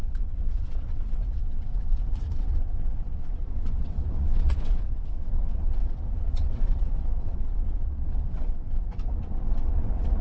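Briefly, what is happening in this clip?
Inside the cabin of a 2023 Ford Bronco driving over a rough dirt track: a steady low rumble from tyres and drivetrain, with frequent short knocks, creaks and rattles as the suspension and body work over the bumps.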